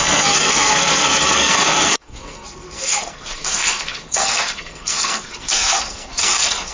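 Red-hot steel billhook blade being quenched with water, hissing and sizzling: one long steady hiss lasting about two seconds, then a string of short sizzles, several a second apart, as the hot edge meets the water again and again.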